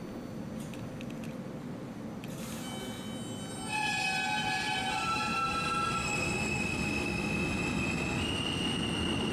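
R160A subway train pulling out of the station: a steady low rumble and a short hiss, then from about four seconds in the propulsion motors start with a chord of steady whining tones that step up in pitch as the train accelerates.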